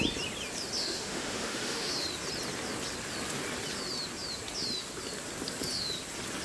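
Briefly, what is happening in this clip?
Small birds chirping again and again with short downward-sweeping calls, over the soft patter of water sprinkling from a watering can's rose onto vegetable beds.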